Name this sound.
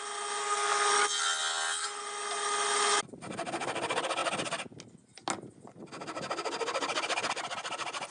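table saw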